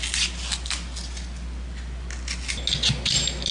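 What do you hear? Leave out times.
A kitchen knife peeling vegetables over a wooden cutting board. A few faint scraping strokes on onion skin come first.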